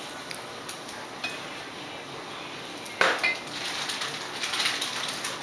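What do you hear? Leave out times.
Irregular taps and knocks on a plastic high chair tray as a toddler handles pieces of banana.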